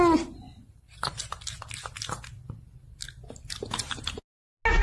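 A cat's drawn-out meow trails off with a falling pitch just after the start, followed by a few seconds of faint scattered clicks. Near the end a loud, wavering cat call begins.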